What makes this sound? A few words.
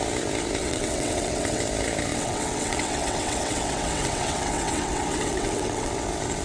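chainsaw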